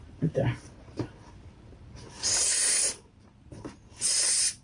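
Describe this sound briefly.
Packing tape on a cardboard box being slit with a hook-shaped safety box cutter: four short scratchy strokes.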